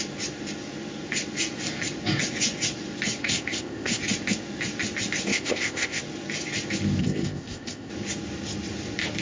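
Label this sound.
paintbrush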